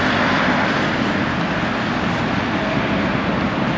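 Steady city background noise: a constant hum of distant traffic.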